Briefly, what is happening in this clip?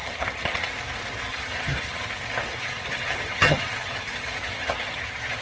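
Chopped cabbage, onions and bacon sizzling steadily in bacon fat in a frying pan.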